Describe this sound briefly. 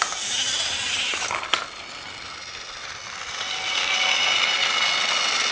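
Battery-powered Fisher-Price Take-n-Play Diesel toy locomotive running on plastic track: a steady whine from its small motor and gears.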